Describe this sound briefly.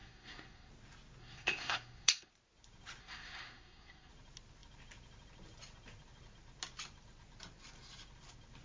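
Glass Petri dishes being handled and set down on a tabletop: scattered clinks and light knocks.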